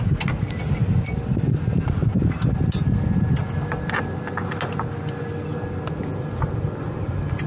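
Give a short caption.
Light metallic clicks and clinks of a drum brake shoe and its springs being handled and seated against the backing plate during a rear brake shoe replacement.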